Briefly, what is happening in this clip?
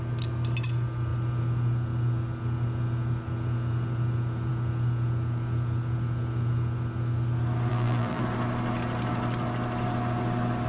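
Milling machine drilling into a steel tube.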